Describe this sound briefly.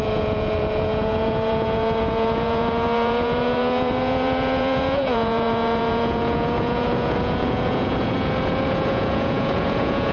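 Onboard sound of a sport motorcycle's engine pulling hard around a racetrack. The engine note rises and falls with several gear changes and sharp pitch steps, under a heavy rush of wind noise at speed.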